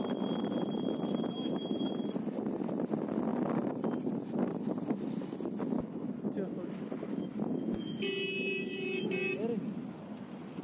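Motorcycle riding along a road with its engine running. About eight seconds in, a vehicle horn honks once for about a second and a half.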